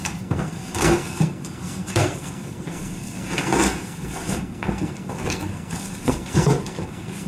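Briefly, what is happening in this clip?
Cardboard shipping box being slit open with a box cutter and its flaps pulled back: a series of cardboard rips, scrapes and sharp knocks.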